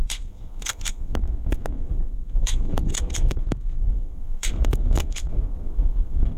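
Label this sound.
rifle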